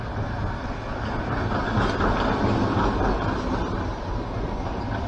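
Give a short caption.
A vehicle passing close by on the street.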